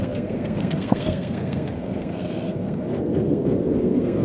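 Skateboard wheels rolling fast over rough asphalt, a steady low rolling noise mixed with wind on the microphone, with a single knock about a second in.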